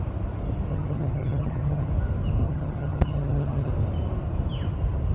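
Outdoor garden ambience: a steady low rumble with faint, scattered short bird chirps, one a falling note about four and a half seconds in, and a single sharp click a little past the middle.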